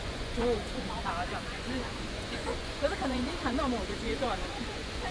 楊廷理古道, 雙溪區新北市 - Stream sound
In the mountains, Stream sound, the ancient trail
Sonu PCM D100 XY